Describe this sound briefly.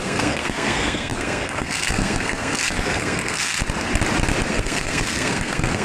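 Aerial fireworks being set off close by, shot after shot: a rapid, unbroken run of bangs, pops and crackling bursts.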